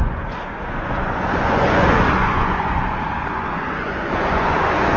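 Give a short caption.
A car passing on the road.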